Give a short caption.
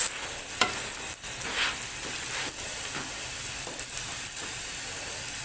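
Msemen flatbread frying in a pan over low heat, a steady soft sizzle with a few faint clicks.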